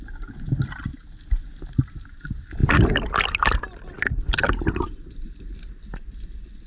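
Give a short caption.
Muffled underwater sound picked up by a camera in its waterproof housing.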